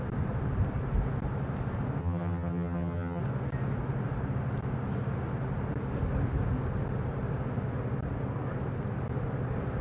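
A cruise ship under way: a steady low machinery hum under an even rushing noise.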